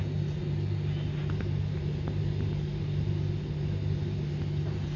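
Steady low machine hum with a few faint light clicks.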